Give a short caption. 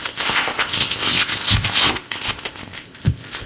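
Foil wrappers of 2020 Donruss baseball card packs crinkling while freshly pulled trading cards are handled and flipped through, with a few low knocks.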